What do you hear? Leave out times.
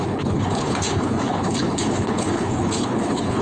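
Close-up chewing of rice and spicy chicken curry.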